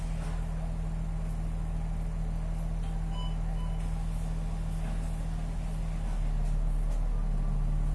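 Bus engine idling steadily while the bus stands still, getting a little louder about six seconds in.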